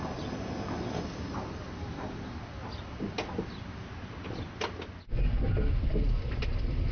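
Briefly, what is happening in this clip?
Powered wheelchair ramp and sliding side door of a BraunAbility Toyota Sienna conversion running: a steady motor whirr with scattered clicks as the ramp folds up into the doorway and the door closes.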